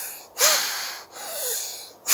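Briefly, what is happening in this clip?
Forceful alternate-nostril breathing (anulom vilom bhastrika): hard breaths forced through one nostril at a time, a loud, sharp breath alternating with a softer, longer one, about nine cycles at a steady rhythm.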